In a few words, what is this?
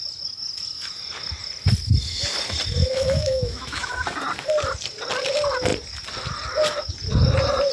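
bird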